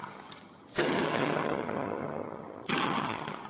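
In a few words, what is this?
fireworks cake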